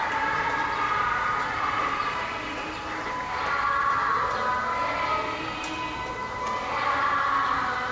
Plaza del Azulejo, Humanes de Madrid, Madrid, España - Cumpleaños Feliz en época de confinamiento Covid
Estábamos en confinamiento total por el covid-19 y el día 29 de Marzo debió ser el cumpleaños de alguien en Humanes, y desde mi balcón grabé una música de Cumpleaños Feliz que sonaba a lo lejos. Mas tarde se escuchan aplausos y la sirena de coches de policías con megáfonos felicitando a alguien por su cumpleaños. Lo cierto es que son paisajes que jamás pensamos que sucederían pero me alegra ver esa manera tan bonita de animarnos. ¡Cumpleaños Feliz!
Grabadora Zoom h1n.